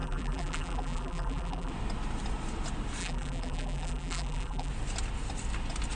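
Steady low rumble of an idling vehicle engine, with scattered light clicks and ticks over it.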